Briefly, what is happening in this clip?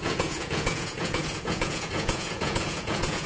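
Homemade belt-driven mechanical power hammer running, its ram striking metal in a rapid, steady rhythm of clanking blows.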